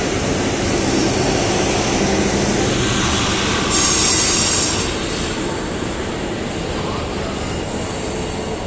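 Triveni Express passenger train rolling steadily past, its coach wheels running over the rails. About three and a half seconds in, the luggage, brake and generator car goes by with its on-board generator running. This adds a high whir and is briefly the loudest part.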